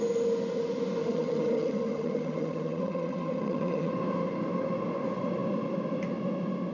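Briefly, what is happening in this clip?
Métro train running, heard from inside the car.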